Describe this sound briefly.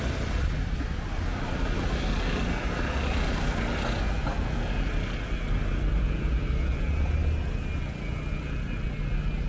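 City street traffic: cars driving past, heard as a steady low rumble with road noise.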